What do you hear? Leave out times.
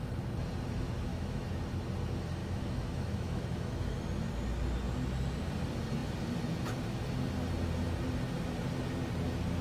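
Steady drone of an ATR's Pratt & Whitney PW127 turboprop engines and propellers idling on the ground, heard inside the cockpit. The number two condition lever has just gone to auto and its propeller is in low pitch.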